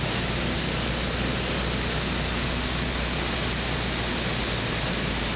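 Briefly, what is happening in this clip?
Thruster T600N microlight's engine running steadily under a loud rush of wind and airflow noise on the cockpit microphone.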